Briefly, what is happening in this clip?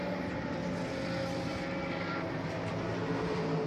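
GT race-car engines running in the pit lane, their pitch rising and falling.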